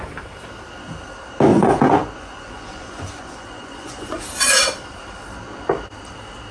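Kitchenware being handled: a loud clatter of three or four quick knocks about one and a half seconds in, a ringing clink past the middle, and two light knocks near the end.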